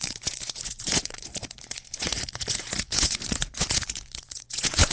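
Foil trading card pack crinkling and tearing as it is worked open by hand, with the loudest sharp rip about five seconds in.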